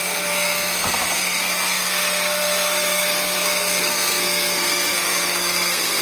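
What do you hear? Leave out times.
Corded angle grinder running steadily at a constant pitch as its disc grinds away the edge of a plastic bumper cowl.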